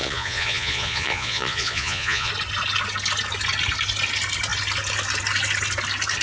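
Water trickling and splashing steadily into a garden koi pond, with a low steady hum underneath.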